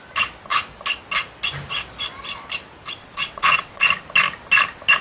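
Scalpel blade scraping the paint off a guitar body in short, quick strokes, about three a second, chipping through the grey colour coat and metal-flake layer.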